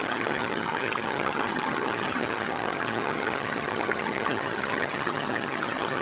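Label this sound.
stream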